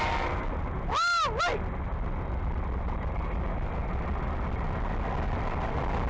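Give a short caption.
CSX freight train's locomotive horn.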